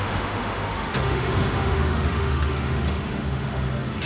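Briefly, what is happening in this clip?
City street ambience: a steady wash of road traffic noise with a low engine hum.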